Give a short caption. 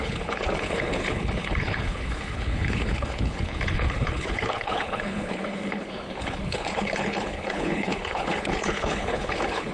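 Mountain bike rolling fast over a dry dirt singletrack: tyres crunching over loose dirt and small rocks, with the bike rattling and clicking over the bumps. Gusts of wind rumble on the microphone now and then.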